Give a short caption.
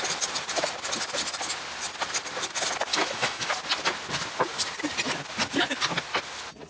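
Engine wiring harness being unplugged and pulled by hand: a busy string of clicks, rattles and rubbing from plastic connectors, wires and hand tools. The sound changes abruptly several times.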